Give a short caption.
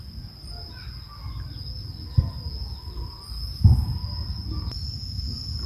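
Garden ambience: a steady high insect drone, with scattered bird calls over a low rumble.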